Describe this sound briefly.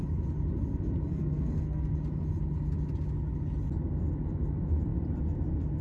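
Cabin noise of a Boeing 737-900ER taxiing, heard from a window seat over the wing: a steady low rumble from its CFM56-7B engines at taxi power, with a faint steady hum.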